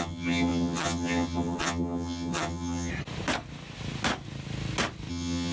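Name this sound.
hammer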